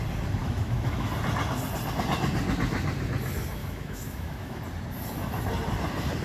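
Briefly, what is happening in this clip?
Double-stack intermodal well cars of a CSX freight train rolling past at close range.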